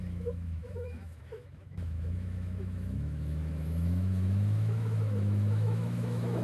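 Modified Jeep TJ's engine revving hard under load as it climbs a steep rock ledge. The revs rise about two and a half seconds in and then hold high and loud. The tyres scrabble on rock and dirt.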